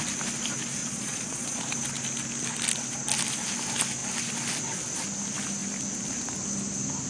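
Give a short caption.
Two dogs playing tug-of-war over a rope toy.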